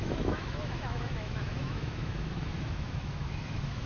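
Busy city street traffic, mostly motorbikes and cars, with a heavy low rumble throughout. Voices are heard in the first two seconds.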